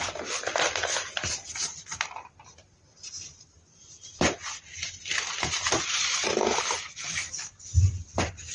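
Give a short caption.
Dried baking soda cylinders being crushed and crumbled by hand: irregular dry crunching and gritty rubbing of the powder in bursts with short pauses.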